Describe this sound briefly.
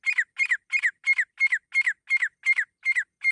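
Grey francolin calling: two separate sharp notes.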